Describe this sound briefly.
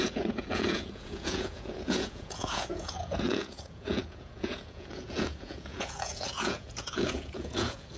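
Close-miked biting and chewing of soft, snow-like freezer frost.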